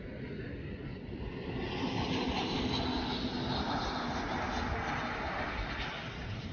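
Jet engines of a twin-engine Boeing freighter at taxi power: a steady jet rumble with a high whine, swelling about two seconds in and easing off again after about five seconds.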